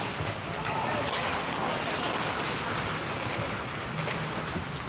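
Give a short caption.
Ice hockey play in an indoor rink: a steady hiss of skates on the ice, broken by sharp clacks and knocks of sticks on the puck and the puck against the boards.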